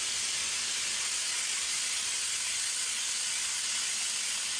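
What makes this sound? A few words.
steam locomotive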